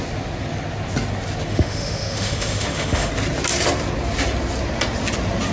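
Handling of a foam takeaway box and plastic bag, with a few sharp clicks and knocks and a brief rustle about three and a half seconds in, over a steady low rumble.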